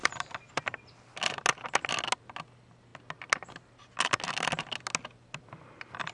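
Handling noise from a video camera being picked up and reframed: four bunches of sharp clicks, knocks and rustling against the camera body.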